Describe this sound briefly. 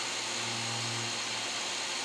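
Citizen Cincom M32 VIII Swiss-type CNC lathe running, cutting brass bar stock: a steady machine hiss.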